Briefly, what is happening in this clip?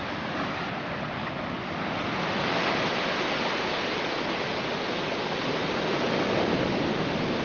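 Ocean surf washing onto a beach.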